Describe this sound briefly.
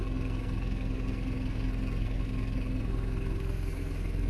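A 1994 JCB 3CX backhoe loader's four-cylinder diesel engine idling steadily while still cold, shortly after a cold start in about −13 °C frost.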